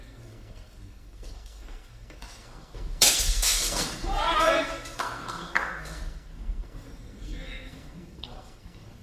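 Practice swords clashing in a quick exchange about two and a half seconds in, a sharp clatter of blows with some ringing, followed by loud shouting. There is echo from a large hall.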